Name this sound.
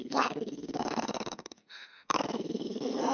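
dog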